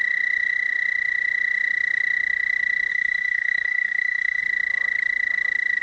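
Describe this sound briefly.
American toad (Bufo americanus) giving its mating call: two long, steady, high-pitched trills.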